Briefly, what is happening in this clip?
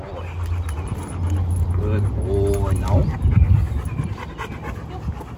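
Large dog panting.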